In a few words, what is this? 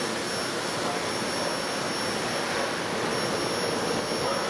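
vacuum blower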